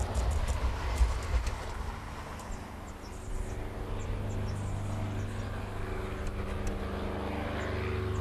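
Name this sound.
propeller airplane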